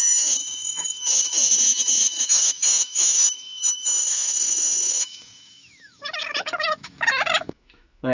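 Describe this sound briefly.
Dremel rotary tool running at high speed, drilling and cutting through a plastic trim panel, a steady high-pitched whine with the cutting noise coming and going as the bit works the plastic.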